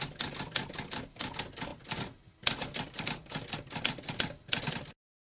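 Typewriter keys struck in a rapid run of clicks, with a short break about halfway through, stopping suddenly a little after four and a half seconds in.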